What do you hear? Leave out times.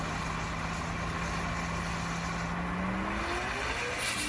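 A car engine heard from inside a moving car, with road noise.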